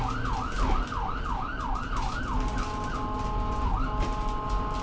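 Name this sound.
siren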